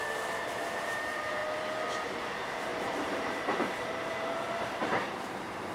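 JR East E233 series 8000 electric train running under power: the traction motors' inverter whine sits in a few steady, slowly rising tones over the rolling noise of the wheels. About three seconds in, the wheels begin clacking over rail joints, a pair of knocks about every second and a half, while the whine fades out.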